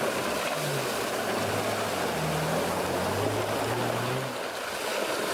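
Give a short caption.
Jeep Wrangler engine revving up and down as the SUV drives through deep water, with heavy splashing and churning.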